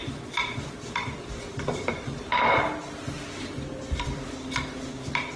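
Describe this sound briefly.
Wooden rolling pin working shortcrust pastry on a granite worktop: irregular clacks and knocks as the pin is rolled, lifted and set back down on the stone, with a few louder knocks among them.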